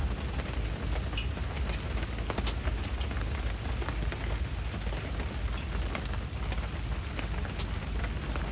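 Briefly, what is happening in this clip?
A sudden rain shower falling steadily, with many scattered sharp drop hits and a steady low rumble underneath.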